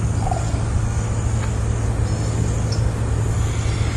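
Steady high-pitched chirring of insects such as crickets, over a low steady hum, with one short faint call about half a second in.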